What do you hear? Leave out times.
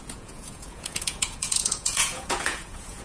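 Cardboard tube pieces and paper handled on a cloth-covered table: faint light taps and rustles.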